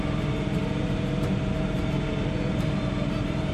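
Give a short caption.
John Deere 3046R compact tractor's diesel engine and front-mounted snowblower running steadily under load, heard from inside the closed cab as an even drone with a steady hum.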